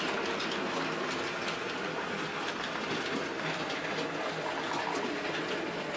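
Sn2½ model steam tank locomotive running slowly along the track, with faint irregular clicks over a steady background hum.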